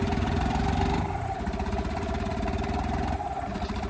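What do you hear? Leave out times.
Diesel tractor engines running steadily.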